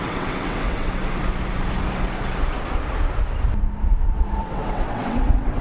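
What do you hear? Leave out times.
Moving-car road and wind noise while pacing a Nissan Skyline R33 on the road.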